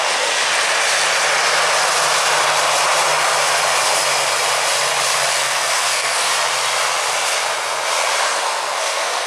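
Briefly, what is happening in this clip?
ATR 72-600 twin-turboprop airliner landing. It grows louder as it comes in and touches down.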